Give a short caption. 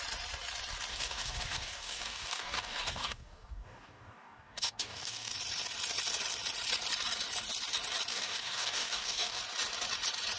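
Stick (SMAW) welding arc crackling steadily on steel plate.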